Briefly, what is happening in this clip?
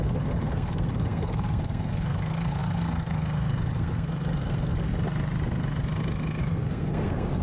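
Motorcycle tricycle engine running at a steady cruise, a constant low drone, with wind and road noise.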